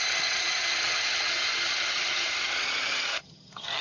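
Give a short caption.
Jigsaw cutting a sheet of plexiglass.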